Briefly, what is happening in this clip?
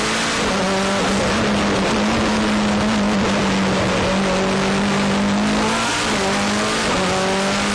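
Rally car engine heard from inside the stripped, roll-caged cabin, running hard and loud. Its pitch climbs and drops again and again as the driver accelerates, shifts gear and lifts off for corners.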